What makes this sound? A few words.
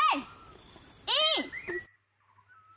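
human voice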